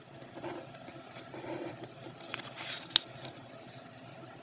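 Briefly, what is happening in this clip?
Sheet of acid-free drawing paper being folded by hand into accordion pleats: soft rustling and scratching of paper and fingertips.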